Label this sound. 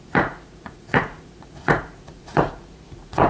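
knife chopping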